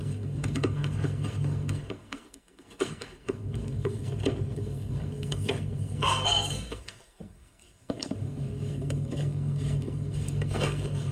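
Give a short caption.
Screwdriver driving screws through a subwoofer driver's metal frame into a wooden speaker cabinet: scattered metallic clicks and scrapes over a steady low hum.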